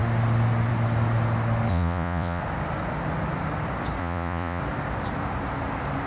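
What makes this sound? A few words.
songbird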